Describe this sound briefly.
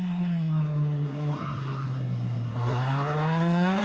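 Rally car engine revved hard, its pitch climbing and dropping again and again as it accelerates and shifts.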